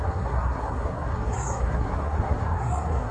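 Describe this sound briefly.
Small songbirds giving short, thin, very high-pitched calls, about a dozen scattered notes, over a steady low background hiss.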